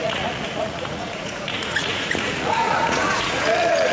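Table tennis ball clicking off the paddles and table in a rally, over the steady chatter of a sports hall. A voice rises over it near the end.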